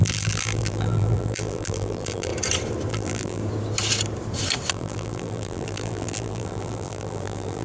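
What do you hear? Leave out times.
Light metallic clinks and rattles of an M1842 muzzle-loading rifle musket being handled and reloaded between shots, with the ramrod and lock parts knocking.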